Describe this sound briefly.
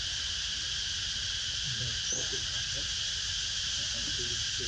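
Steady, high-pitched chorus of forest insects, crickets or cicadas, buzzing without a break.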